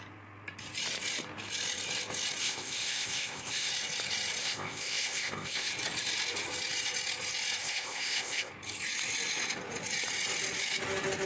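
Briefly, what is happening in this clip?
A hand-held turning chisel cuts into a large wooden blank spinning on a lathe, giving long passes of rasping scrape. A few short pauses leave only the steady hum of the lathe motor.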